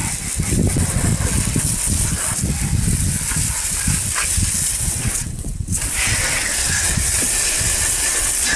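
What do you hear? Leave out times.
Garden-hose spray nozzle hissing as a water jet rinses engine degreaser off an engine bay.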